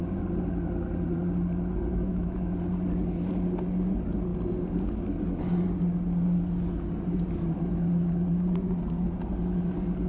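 Boat motor running at a steady speed, with a constant low hum and rumble, then stopping abruptly near the end; a single sharp click follows.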